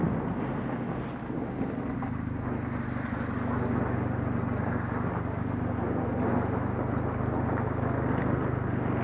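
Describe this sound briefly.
Car engine running at low speed with tyre and road noise, heard from inside the cabin as the car rolls slowly along: a steady low hum.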